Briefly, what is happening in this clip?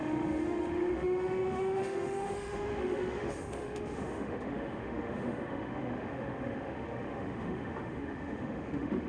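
JR East 209 series commuter train accelerating.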